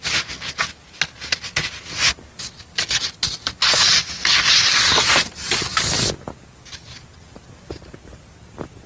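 Stiff, painted and collaged paper pages of a spiral-bound art journal being handled: scattered paper ticks and crinkles, then a louder rustle as a page is turned over from about three and a half to six seconds in.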